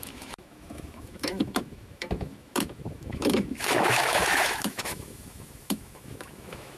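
A thornback ray thrashing at the surface beside a boat: a loud splash and churn of water about three and a half seconds in that lasts about a second. Scattered sharp knocks and clicks come before it, with one more near the end.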